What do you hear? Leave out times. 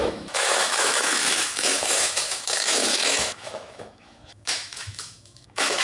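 Unboxing handling noises: a nylon carry bag and its packaging rustling, sliding and knocking on a wooden desk.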